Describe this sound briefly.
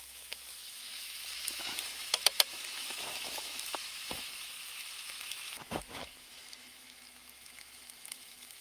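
Shaved ribeye steak frying in a pan, sizzling steadily as it is stirred.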